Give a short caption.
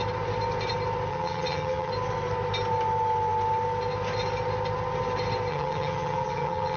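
Erkunt Kudret tractor's diesel engine running steadily under load while pulling a four-furrow plough through the soil, with a steady high whine over the engine and scattered light clicks and rattles.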